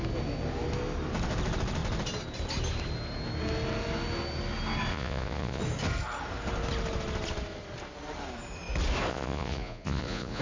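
Action-film chase soundtrack: a heavy vehicle rumble with whining jet-bike engine passes gliding up and down in pitch, rapid gunfire about a second in, and a loud crash about eight and a half seconds in.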